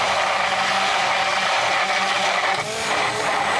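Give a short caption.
Hand-held immersion blender running at speed in a glass of egg, oil, vinegar and mustard, emulsifying it into mayonnaise.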